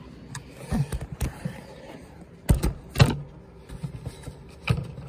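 Plastic knocks and clicks from a smoke detector's housing being handled: a few sharp knocks, the two loudest about two and a half and three seconds in.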